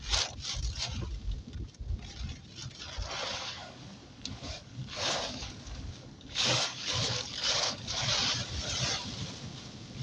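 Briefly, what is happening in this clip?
Inside a car driving through a heavy rainstorm.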